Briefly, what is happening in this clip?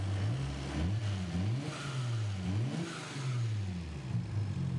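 Mk4 Toyota Supra's single-turbo straight-six idling steadily.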